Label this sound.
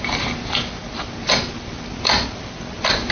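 slime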